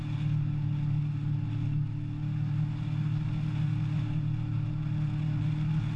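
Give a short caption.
Kawasaki ER-6n's 649 cc parallel-twin engine running under way, as heard from the motorcycle.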